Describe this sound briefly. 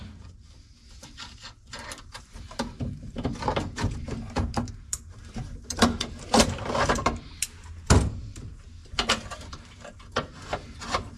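Hand tools clinking, knocking and scraping against the metal dashboard of a Datsun 521 pickup as the choke cable is worked loose with locking pliers: irregular clicks and rubbing.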